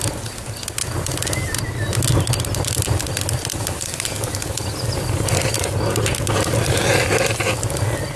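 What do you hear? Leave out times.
Wood campfire crackling, with frequent sharp irregular pops over a low steady rumble. Birds call in the background, with faint crickets.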